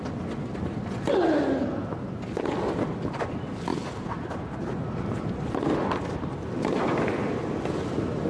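Tennis ball struck by racquets in a rally on a grass court: six sharp hits about every one and a half seconds. Two of the strokes come with a player's grunt falling in pitch. Crowd noise swells near the end.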